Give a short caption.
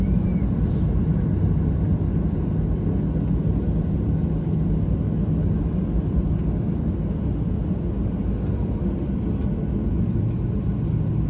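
Cabin noise inside a Boeing 737-8 with its CFM LEAP-1B jet engines running: a steady low rumble with a faint steady hum, and no change in power.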